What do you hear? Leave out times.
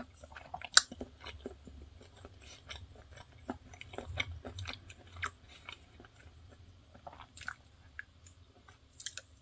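A person chewing and biting food: faint, irregular wet clicks and soft crunches.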